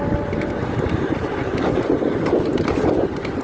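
Wind rushing over a chest-mounted microphone on a moving e-bike, with tyre noise on the road. The brushless front hub motor's faint steady whine fades out within the first second, and the wind noise swells about two to three seconds in.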